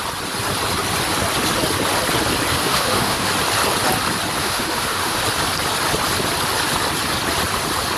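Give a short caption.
Tour boat underway on a river: a steady rush of motor, water and wind on the microphone.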